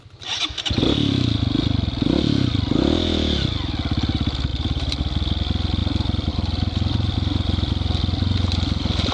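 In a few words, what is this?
motorcycle engine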